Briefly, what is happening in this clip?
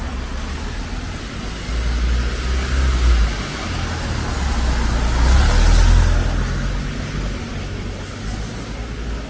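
A car drives past close by over a steady low rumble of street traffic.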